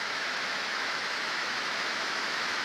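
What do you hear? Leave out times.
Steady rain, a loud even hiss.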